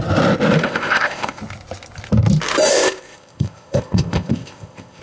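Dry dog kibble scooped out of a plastic storage bin and poured into a stainless steel bowl: rattling and clicking, a few knocks, and a brief hissing rush of pouring about three seconds in, then scattered light clicks.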